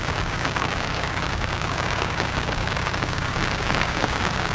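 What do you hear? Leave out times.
Steady monsoon rain falling, a continuous even hiss of drops.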